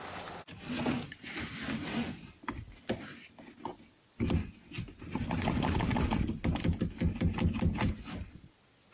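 A seat belt's metal latch plate being jabbed repeatedly into a broken buckle: clicks and knocks of metal on the plastic buckle with rustling of the belt, a sharp knock about four seconds in and a quick run of clicks near the end. The buckle no longer catches the latch plate.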